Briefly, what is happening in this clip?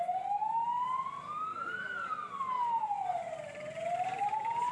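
Emergency vehicle siren in a slow wail.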